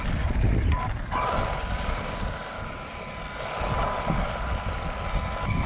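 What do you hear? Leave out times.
ARRMA Typhon Grom 1/18th-scale RC buggy driving, its brushed 380 electric motor whining with a pitch that rises and falls as the throttle changes, over tyre noise on loose chip-seal and a heavy low rumble.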